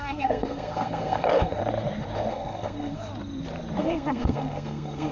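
Children's high-pitched voices calling and squealing in play, without clear words, with one loud shout about 1.3 s in and a couple of sharp knocks.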